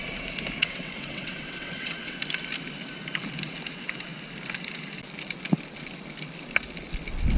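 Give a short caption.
Underwater coral-reef ambience recorded from a camera underwater: a constant fine crackling of the kind snapping shrimp make on reefs.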